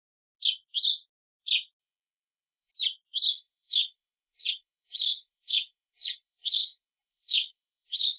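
House sparrow chirping: a series of about fifteen short, high-pitched chirps, roughly two a second and unevenly spaced.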